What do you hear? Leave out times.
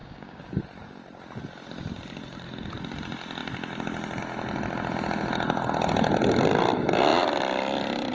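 Engine and propeller of an Extreme Flight Extra radio-controlled aerobatic plane in flight.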